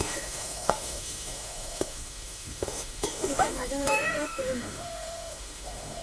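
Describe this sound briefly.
Beetroot strips and green chillies sizzling in hot oil in an aluminium karahi while a flat metal spatula stirs them, scraping and clinking against the pan several times.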